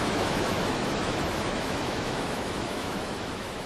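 Muddy Yellow River floodwater rushing through a narrow rock channel: a steady noise of fast-flowing water with no separate splashes.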